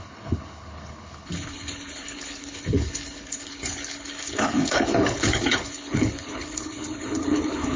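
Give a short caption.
Wooden spatula stirring tomato sauce and spaghetti in a nonstick frying pan, knocking against the pan again and again.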